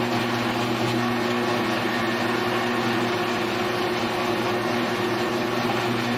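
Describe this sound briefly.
Grizzly G1007 mill-drill running with a boring head turning in the spindle.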